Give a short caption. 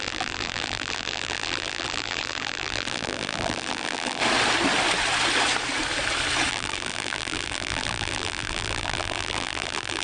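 Swimming-pool water.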